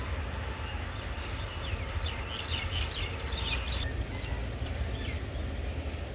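Outdoor field ambience: a steady low rumble runs throughout, and small birds give a quick flurry of short, high chirps in the middle.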